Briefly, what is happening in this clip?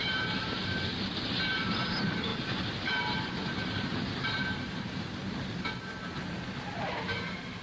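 A train running on rails.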